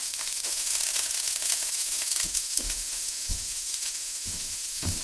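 Pretzel-battered walleye fillets sizzling in hot oil in a cast-iron skillet, a steady hiss as more pieces are laid in. A few dull bumps from handling in the middle and near the end.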